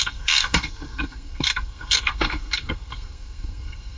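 Socket ratchet wrench clicking in short, irregular runs as a nut on the fuel filter retainer is turned down.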